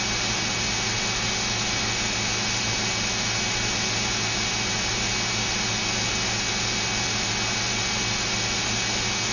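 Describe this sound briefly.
Steady hum and hiss with no other sound: several constant tones over an even noise that never changes in level.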